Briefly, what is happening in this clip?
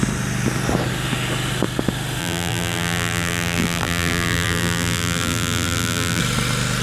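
Exmark Turf Tracer X-Series walk-behind mower's engine running steadily.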